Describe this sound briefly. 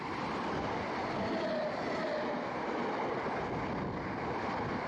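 South West Trains Class 455 third-rail electric multiple unit approaching and passing through the station.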